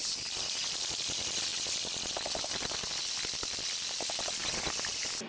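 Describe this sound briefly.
Road and wind noise heard inside a moving car.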